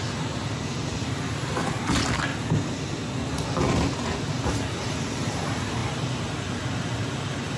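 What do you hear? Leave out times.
Numatic Henry cylinder vacuum cleaner running with a steady hiss through its bare metal wand.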